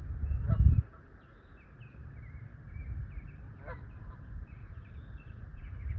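Waterfowl honking twice, about half a second in and again about three and a half seconds in, over a steady run of short chirps from small birds. A low rumble runs underneath and is loudest about half a second in.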